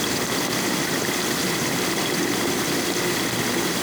막걸리 만들기 과정 (시작 96시 후에) Rice wine fermentation (4th day) - 막걸리 만들기 과정 (시작 96시 후에)Rice wine fermentation (4th day)
막걸리 만들기 과정_(시작 96시 후에) Rice wine fermentation (4th day)